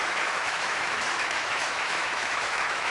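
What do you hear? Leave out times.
A large audience applauding.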